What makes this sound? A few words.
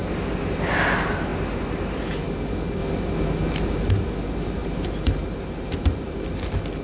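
footsteps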